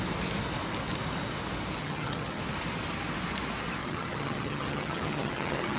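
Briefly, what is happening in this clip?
Small open fire of dry leaves crackling, with frequent sharp pops over a steady hiss.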